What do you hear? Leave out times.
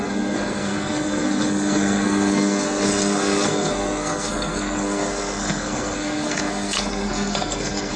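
OO gauge model train running along the track: a steady drone from the running locomotive.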